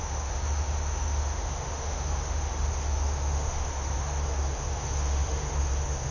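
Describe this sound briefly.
Steady high-pitched chorus of insects, with a continuous low rumble underneath that is louder than the insects.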